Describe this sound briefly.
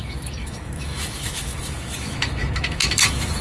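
A few light metal clicks as the brake caliper and its bolt are handled, over a low steady outdoor rumble.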